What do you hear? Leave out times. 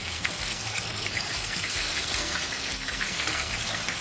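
Battered shrimp deep-frying in hot oil: a steady sizzle with fine crackling throughout.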